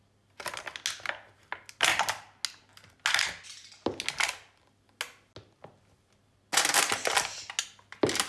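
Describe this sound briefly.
A high-heeled shoe crushes a series of small objects one after another, giving repeated cracks, crunches and crumpling in clusters with short gaps. Among the objects are hollow plastic balls and paper cups being flattened.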